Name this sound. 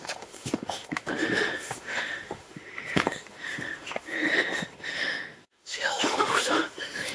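footsteps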